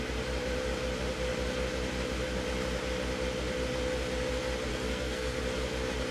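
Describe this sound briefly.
JCB tractor engine running steadily at a slurry tanker that is discharging through a hose.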